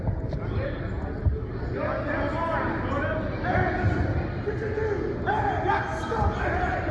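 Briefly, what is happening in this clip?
Voices calling out in a large, echoing gym hall over scattered low thuds.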